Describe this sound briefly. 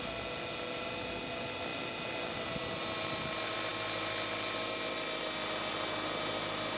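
Align T-Rex 600 ESP electric RC helicopter in flight, heard from a camera mounted on the helicopter itself: a steady, high whine made of several tones over the rotor noise, shifting slightly in pitch as the throttle and load change.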